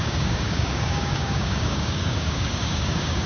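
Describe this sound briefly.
Steady rushing of the Nafakhum waterfall pouring over a rock ledge into its pool: an even wash of water noise, heaviest in the low rumble.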